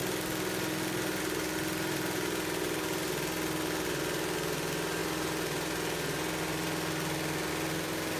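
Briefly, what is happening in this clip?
Ducati MotoGP racing bike's V4 engine running steadily and loud.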